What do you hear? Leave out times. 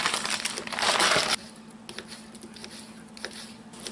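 Cabbage leaves being torn and snapped apart by hand: crisp tearing and crackling in irregular bursts, with quieter stretches between. A faint steady hum runs underneath.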